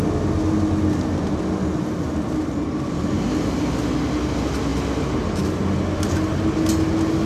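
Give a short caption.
Interior noise of a Scania OmniCity single-deck bus: the diesel engine and drivetrain running with a steady low hum, its pitch shifting now and then as the bus moves through traffic.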